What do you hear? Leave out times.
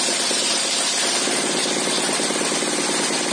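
Engine-driven table circular saw, its blade modified for ripping fibrous timber, running steadily while a long softwood board is ripped lengthwise. The sound grows slightly louder in two stretches as the cut goes on.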